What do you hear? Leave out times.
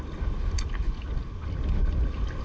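Wind rumbling on the microphone over water lapping against a kayak hull.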